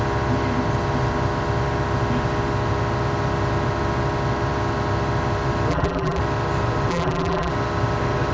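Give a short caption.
Steady roar of a kitchen gas burner heating an iron frying pan.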